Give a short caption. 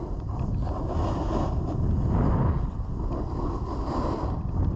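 Snowboard edges scraping over packed, groomed snow while riding downhill.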